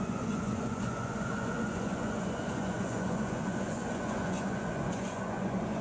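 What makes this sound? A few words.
metro train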